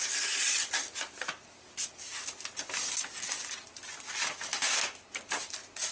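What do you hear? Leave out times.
A padded paper mailer being cut and torn open by hand: paper rustling and crinkling.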